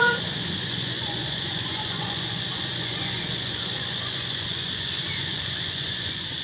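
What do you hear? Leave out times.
Steady, high-pitched insect chorus of crickets or cicadas.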